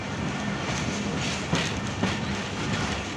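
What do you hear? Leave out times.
Passenger train rolling slowly through a station, its wheels clacking over rail joints at irregular intervals above a steady low drone.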